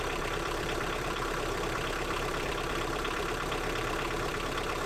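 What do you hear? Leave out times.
Three-cylinder diesel tractor engine idling steadily, cold, just after a hard start, which the owner puts down to failed glow plugs.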